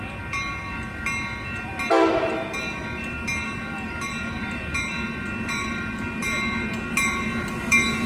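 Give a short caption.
Coaster commuter train rolling into a station. Its rumble builds as a warning bell rings steadily, growing louder as the train pulls alongside.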